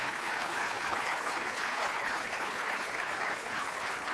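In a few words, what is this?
applause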